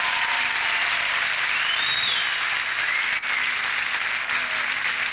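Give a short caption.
Studio audience applauding steadily after the act is introduced.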